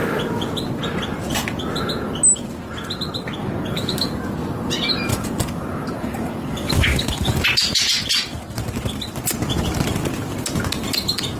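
Blackbird giving short, high chirping calls, with a quick flurry of wing flaps a little past the middle as it takes off.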